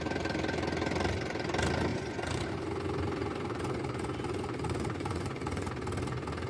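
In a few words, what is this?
diesel engine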